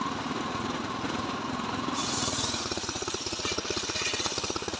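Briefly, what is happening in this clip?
Homemade circular sawmill running loud and steady as its blade rips lengthwise through a mahogany log.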